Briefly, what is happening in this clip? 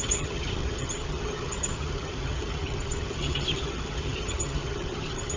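House sparrows giving a few short, high chirps at a feeding table.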